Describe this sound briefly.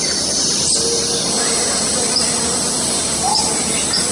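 Forest ambience.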